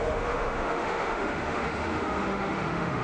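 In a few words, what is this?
train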